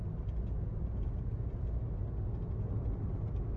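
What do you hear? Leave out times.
Steady low rumble of a car driving on a tarred road, heard from inside the cabin.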